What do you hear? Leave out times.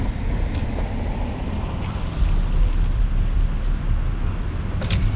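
Car driving slowly on wet pavement, heard from a microphone mounted outside on the car: a steady low rumble of wind buffeting and road noise with tyre hiss on the wet road. A few short sharp ticks come through it.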